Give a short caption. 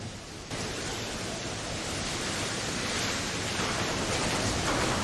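Cyclone-force wind and driving heavy rain.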